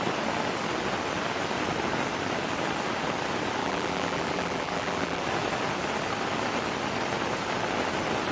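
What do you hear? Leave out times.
Heavy rain pouring down and falling on an umbrella overhead, a dense steady hiss.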